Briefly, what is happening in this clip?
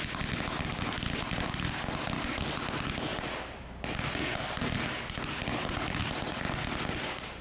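A long string of firecrackers going off: a rapid, unbroken crackle of small bangs.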